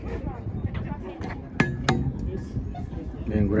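Voices in the background, with two sharp clicks about two seconds in, half a second or less apart; a man's voice begins close by near the end.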